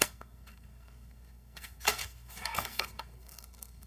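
A sharp click just after the start, then paper card rustling and scraping as a printed backing insert is slid off a metal Blu-ray steelbook case by hand.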